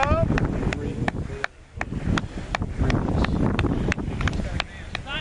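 Wind buffeting the camera microphone in a low rumble, with a high shout at the start and shouting voices again near the end.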